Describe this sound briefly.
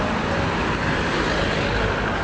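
Road traffic driving past.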